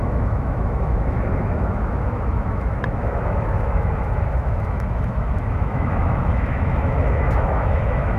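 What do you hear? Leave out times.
Airliner engine noise.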